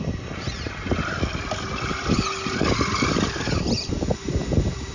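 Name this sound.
RC car motor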